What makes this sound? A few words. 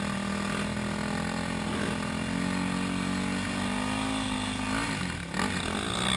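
ATV engine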